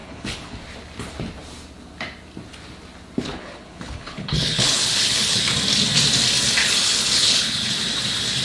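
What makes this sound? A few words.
faucet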